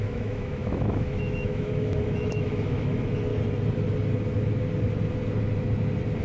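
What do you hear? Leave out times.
John Deere 9870 STS combine running steadily while harvesting wheat, heard inside the cab.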